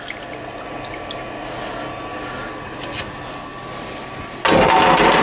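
A sous vide water bath with its immersion circulator running: a steady low hum with a faint whine, and light drips and trickles as the wet lid is lifted off. Nearly four and a half seconds in, a much louder rush of splashing water lasts about a second.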